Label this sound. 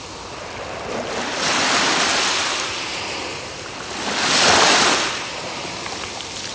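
ocean waves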